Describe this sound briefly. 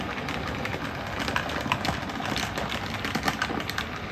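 H0 scale model train running on the layout: many small, irregular clicks of its wheels over rail joints and points, faint.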